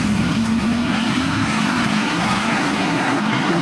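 Pack of Super Street stock cars racing on a short oval, several engines running loud and steady together, their pitch climbing slightly in the first second or so.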